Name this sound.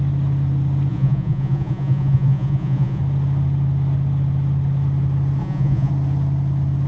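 boat engine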